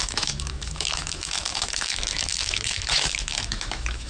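A thin plastic wrapper crinkling as it is handled and pulled off a small item, a dense run of irregular crackles.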